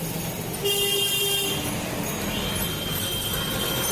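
Busy road traffic with vehicle horns honking: a held horn note about a second in, and another louder one starting near the end.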